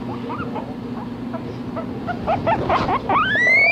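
Guinea pig wheeking: short squeaks at first, building into a run of louder whistles that each rise in pitch near the end.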